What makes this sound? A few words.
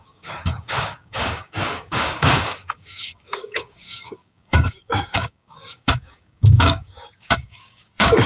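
hoe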